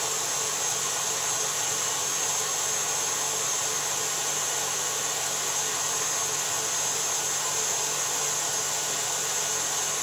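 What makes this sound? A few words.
stand mixer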